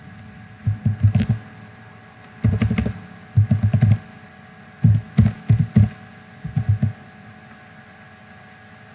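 Computer keyboard typing in several short runs of quick keystrokes.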